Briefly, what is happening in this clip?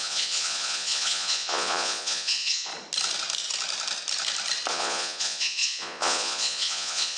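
Drumsticks striking tabletops in a four-player percussion ensemble, a rhythmic pattern of sharp taps.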